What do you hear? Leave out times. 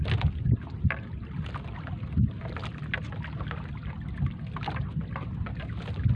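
Three-ply gill net being hauled by hand over the wooden gunwale of a small fishing boat: irregular knocks and short rustling, splashy sounds as the wet net comes aboard, over a steady low rumble.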